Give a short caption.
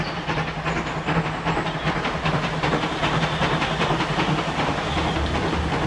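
Steam locomotive hauling coaches, its exhaust chuffing in a steady beat with hissing steam.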